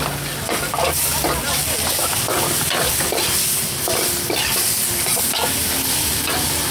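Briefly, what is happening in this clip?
Stir-frying: food sizzling in a hot pan while a utensil knocks and scrapes against it in many quick, irregular strokes.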